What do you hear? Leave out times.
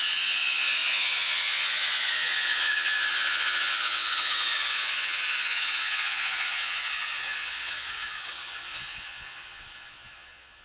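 A power tool working marble runs with a loud, steady hiss.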